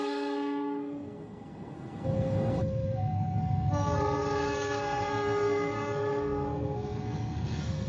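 Diesel locomotive horn sounding twice: a short blast in the first second or so, then a longer blast of about three seconds. The second blast sounds over the steady low rumble of the locomotive's diesel engine as it approaches.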